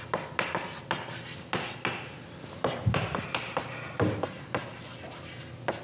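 Chalk tapping and scraping on a blackboard as words are written: a quick, irregular run of sharp clicks, a few a second, with duller knocks about two and a half and four seconds in, stopping near the end.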